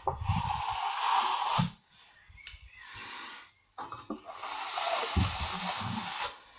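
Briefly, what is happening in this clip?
Steel plastering trowel sweeping across a wet skim coat of Thistle Multi-Finish plaster, with a hissing scrape on each of several long strokes as the finish coat is trowelled flat.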